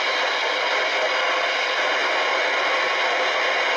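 A Shogun CB radio's speaker hissing with steady static, with no voice coming through: the calling station has faded out into the band noise.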